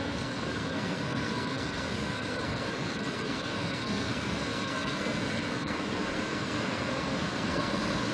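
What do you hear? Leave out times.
Train of passenger coaches rolling slowly past.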